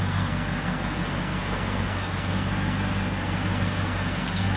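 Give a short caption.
The truck's 454 cubic-inch V8 idling steadily at a standstill, with four brief spells of faint, fast high ticking.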